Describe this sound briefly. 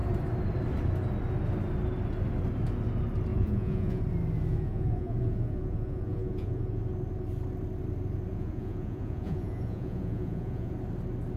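San Francisco Muni city bus heard from inside while riding: steady drivetrain hum and road rumble. A whine falls in pitch early on as the bus slows and rises again later as it picks up speed.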